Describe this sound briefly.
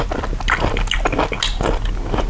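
A person chewing crisp raw sour green mango slices coated in chili salt, close to the microphone: a steady run of sharp, wet crunches and bites.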